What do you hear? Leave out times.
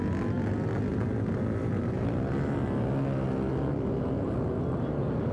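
Many motorcycle engines running and revving together in a dense slow-moving pack, loud and continuous.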